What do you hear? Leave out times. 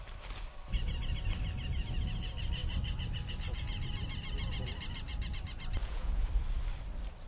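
Heads of lettuce being cut and handled by hand in a vegetable field: scattered snaps, clicks and leaf rustles over a low rumble.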